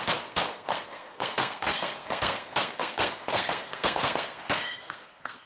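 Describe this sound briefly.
Open-division competition pistol fired in fast pairs and strings of shots, with short breaks between strings as the shooter moves between targets.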